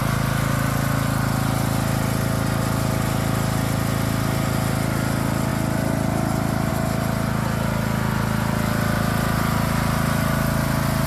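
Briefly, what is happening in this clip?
Craftsman LT3000 lawn tractor engine running steadily.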